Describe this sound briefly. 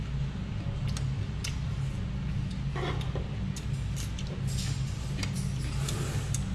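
Eating at a table: scattered light clinks and taps of spoons and chopsticks against bowls, over a steady low background hum.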